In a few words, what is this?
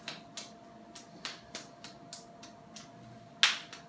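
ultrasound console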